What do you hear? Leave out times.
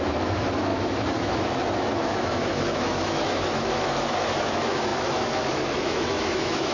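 A pack of dirt-track race cars with 602 crate V8 engines running at speed around the oval in a steady, dense engine roar.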